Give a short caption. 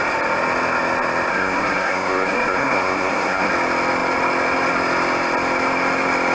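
250 cc quad ATV's engine running steadily while riding over a dirt track.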